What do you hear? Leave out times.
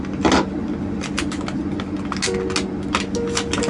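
Crinkling and clicking of a clear plastic packaging bag being handled and pulled open, in scattered bursts.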